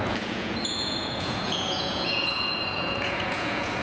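Athletic shoes squeaking on an indoor court floor during tchoukball play: a run of short, overlapping high squeaks from about a second in to past the middle, with a couple of faint ball thuds over a steady noisy background.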